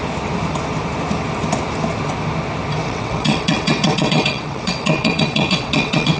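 Wire whisk beating gram-flour batter in a steel bowl, clinking rapidly against the bowl's sides, about seven clinks a second. The clinks come in two runs from about halfway in, with a short break between.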